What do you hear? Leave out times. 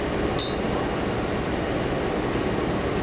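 Hankyu Kobe Line electric train running, heard from inside the carriage as a steady rumble of running noise.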